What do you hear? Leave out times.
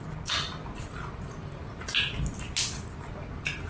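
Close-up eating sounds: sharp clicks and crunches of a person chewing raw leafy greens.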